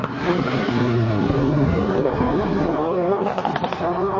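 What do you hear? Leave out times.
Performance car engine revving and accelerating away, its pitch rising in repeated sweeps.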